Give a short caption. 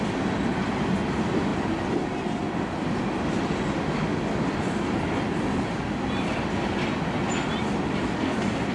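Empty open-top coal hopper cars of a BNSF freight train rolling past at a steady speed, a continuous rumble with wheels clattering on the rails.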